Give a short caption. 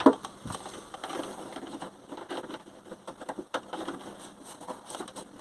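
Hands working a plastic dashboard panel and its wiring: scattered clicks, taps and rustles.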